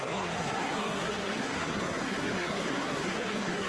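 Hand-held gas blowtorch burning with a steady hiss, its flame heating heat-shrink sleeving over a wiring plug.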